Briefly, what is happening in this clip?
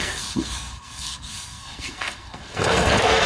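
Cloth rag, soaked in vegetable oil, rubbing and wiping over a bicycle's painted metal frame, soft and faint.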